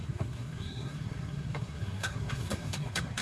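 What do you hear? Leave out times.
Steady low hum of street traffic and engines.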